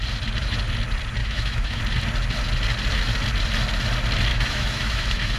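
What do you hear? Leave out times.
Motorcycle engine running steadily while riding, with wind rushing over the microphone.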